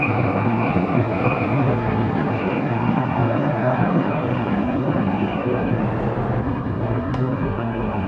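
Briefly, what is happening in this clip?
Steady, loud rumble of a car ferry's machinery heard on its enclosed vehicle deck, with a low hum and a faint high whine on top.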